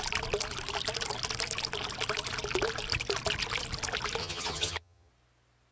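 Small stream of water trickling and splashing into a pond, with many small splashes in a steady run. It cuts off suddenly about four and a half seconds in.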